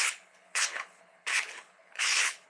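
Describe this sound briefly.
A sharpened kitchen knife slicing through printed paper.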